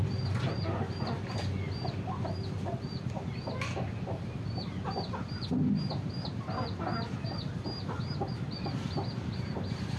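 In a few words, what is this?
chicken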